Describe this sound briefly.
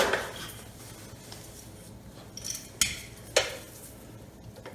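Irregular metal clinks, clatters and short scrapes: hand work taking a gear puller and a thin aluminium end housing off a portable generator's stator.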